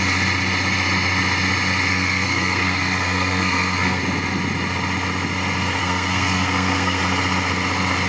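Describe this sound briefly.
IHC 1246 tractor's six-cylinder diesel engine running steadily under load while driving a Claas Rollant 46 round baler in hay.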